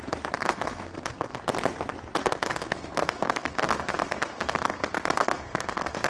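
Fireworks display: a dense, rapid string of sharp bangs and crackles from many shells bursting at once.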